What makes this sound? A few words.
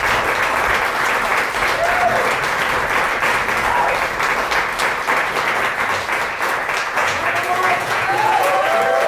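applause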